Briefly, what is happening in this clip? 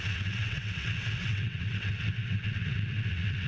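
Motorcycle being ridden at road speed, heard from a helmet-mounted camera: a steady rush of wind over the helmet mixed with engine and road noise.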